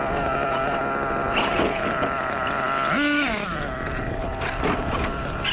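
Kyosho USA-1 Nitro's nitro glow engine running at a steady pitch, with one quick rev that rises and falls about two and a half seconds in.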